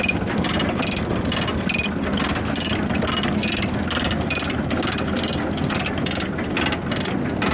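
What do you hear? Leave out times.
A tractor engine running steadily.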